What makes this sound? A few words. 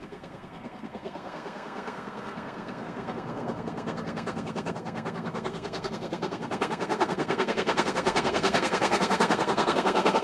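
steam train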